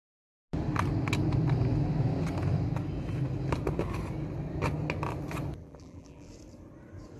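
Scattered clicks and scrapes of small plastic parts and wires being handled, over a steady low rumble. Silent for the first moment; the rumble and clicks drop away about five and a half seconds in.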